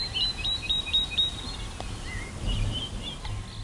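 A small bird chirping a quick run of short high notes, about four a second, that stops about one and a half seconds in, then a few softer chirps near three seconds, over faint low background rumble.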